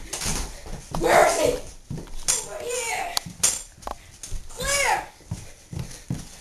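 Children shouting and yelling in short wordless calls, with knocks and thumps from running and jumping onto a bed in a small room.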